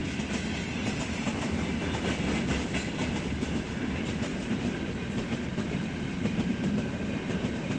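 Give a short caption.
Freight train of open-top gondola wagons rolling steadily past close by: a continuous rumble of wheels on rails with a rapid clickety-clack, and a thin steady high tone running under it.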